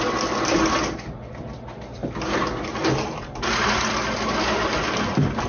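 Horizontal window blinds being raised by their cord, the slats clattering together in a few stretches as they stack up. There are a couple of short knocks near the end.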